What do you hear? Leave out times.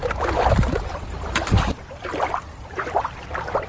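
Shallow water lapping and trickling at a rocky shore, with small splashes.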